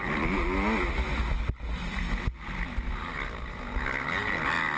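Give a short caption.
Motocross bike engine revving up and down again and again as the rider accelerates and shifts around the track, heard from a helmet-mounted camera with heavy wind rumble.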